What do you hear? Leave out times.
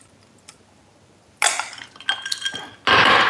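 A drinking glass clinking against a hard surface.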